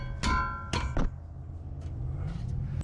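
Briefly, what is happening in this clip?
Metal clicks, clinks and knocks of hand tools and brake parts as the brake caliper bracket and rotor come off a wheel hub.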